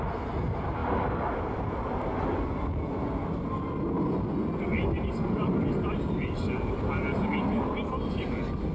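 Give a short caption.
Jet noise from a formation of eight KAI T-50 trainer jets, each on a single General Electric F404 turbofan, heard from the ground as a steady rumble.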